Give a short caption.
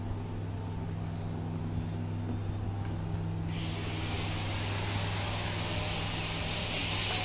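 Interior fit-out work noise.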